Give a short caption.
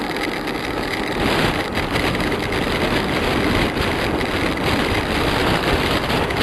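Loud, steady wind rush buffeting the microphone of a camera moving at speed on a downhill bicycle run, with road noise underneath.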